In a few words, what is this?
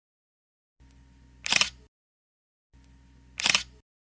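camera shutter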